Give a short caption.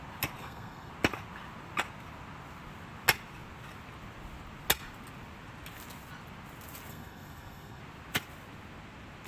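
A hand digging tool striking stony soil in a trench dug by hand to expose a buried water pipe: about nine sharp, separate strikes at irregular intervals.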